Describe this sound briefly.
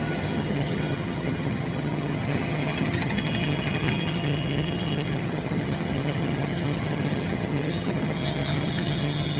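Steady rumble of vehicle noise.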